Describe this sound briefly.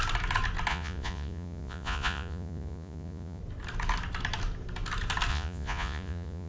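Typing on a computer keyboard in bursts of quick keystrokes with short pauses.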